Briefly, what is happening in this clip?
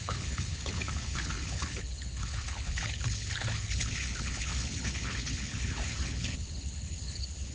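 Water poured from a plastic jug onto the hot coals of a campfire in a metal fire ring, sizzling and crackling as it douses the fire.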